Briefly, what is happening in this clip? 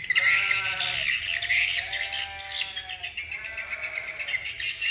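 Swiftlet lure call played through an Audax AX-6 waterproof horn speaker: a dense, continuous high-pitched twittering of chirps.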